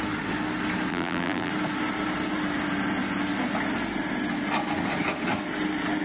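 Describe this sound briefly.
Small dump truck's diesel engine running steadily with a constant drone.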